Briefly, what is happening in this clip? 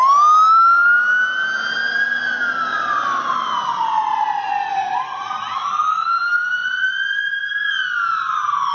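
Fire truck wail sirens.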